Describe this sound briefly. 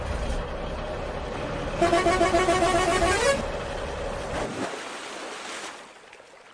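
Truck engine running steadily.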